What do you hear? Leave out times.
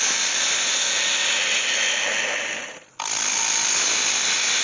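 Bowl gouge cutting into the inside of a spinning sycamore, oak and iroko glue-up bowl on a wood lathe, hollowing it out. It makes a loud, steady cutting noise, broken by about fourteen short gaps where the tool comes off the wood.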